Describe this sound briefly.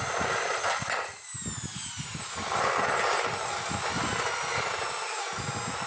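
Corded electric hand drill cutting through an aluminium door-frame profile, in three long passes with short pauses between them. The motor's whine falls away as it spins down at each pause.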